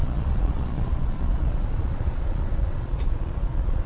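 Steady low rumble of a semi-truck's diesel engine and road noise, heard from inside the cab while driving on the highway.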